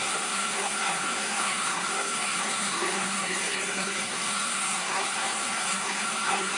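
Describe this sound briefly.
Countertop blender running steadily at low speed, whirring as it mixes a liquid cake batter of cola and eggs while pieces of softened butter are spooned in.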